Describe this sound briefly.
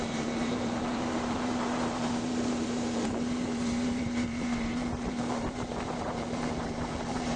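Outboard motor on a small aluminium boat running at a steady cruising speed, one constant hum, over the rush of water along the hull and wind on the microphone.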